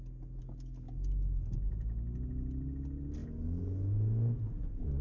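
Honda Civic's four-cylinder engine revving up as the car accelerates, loud and rough through a broken exhaust. The pitch climbs steadily, drops at a gear change about four and a half seconds in, then starts climbing again.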